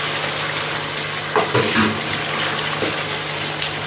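Chicken curry gravy sizzling in a wok as a wooden spatula stirs it. A few sharp knocks of the spatula against the pan come about a second and a half to two seconds in.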